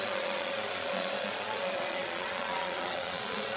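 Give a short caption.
Dyson DC04 upright vacuum cleaner running as it is pushed over carpet: a steady motor whine over the rush of air, swelling slightly with the strokes.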